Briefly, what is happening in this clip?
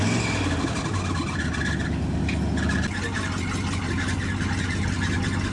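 Pickup truck engine working under load while crawling through a muddy, water-filled ditch.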